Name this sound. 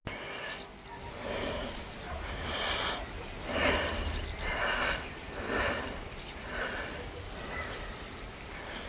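cricket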